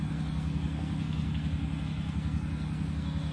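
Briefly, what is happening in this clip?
A motor running steadily, a constant low hum with a faint regular pulse, with occasional light clicks and rustles.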